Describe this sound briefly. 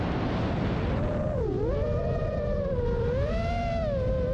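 A 5-inch FPV quadcopter's motors and propellers whining.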